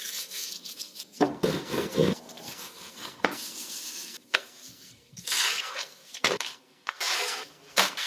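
Flatbread dough being handled and rolled thin with a rolling pin on a floured wooden board: swishing strokes of dough and pin over the wood, with a cluster of knocks about one and a half seconds in and several sharp single knocks.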